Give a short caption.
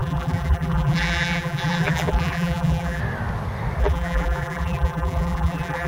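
Crows cawing a few times over a steady low rumble.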